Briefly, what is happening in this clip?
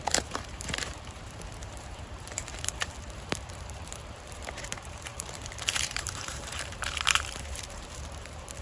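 Small birch-bark and twig fire crackling with scattered pops.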